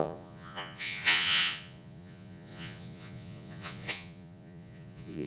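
A spatula knocking and scraping against a kadhai while sticky sesame-sugar chikki mixture is scooped out: a few sharp knocks near the start, a short scrape about one and a half seconds in, then a couple of single taps.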